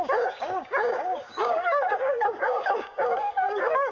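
Pack of English hounds barking treed, a nonstop run of short overlapping barks, about three a second, each rising and falling in pitch. The dogs are bayed at the foot of a tree, the sign that they have put the bear up it.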